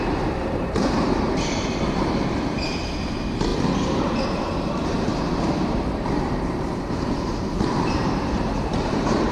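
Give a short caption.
Echoing ambience of an indoor tennis hall: a steady rumble with scattered short high squeaks and an occasional sharp knock.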